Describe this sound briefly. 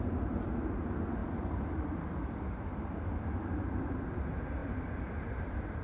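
Airbus A330-300's two Rolls-Royce Trent 700 turbofans at takeoff thrust on the takeoff roll: a loud, low rumble with a broad rush over it, fading steadily as the airliner accelerates away.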